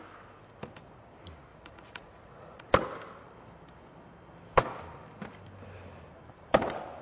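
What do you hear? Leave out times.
Axe chopping into a standing pole.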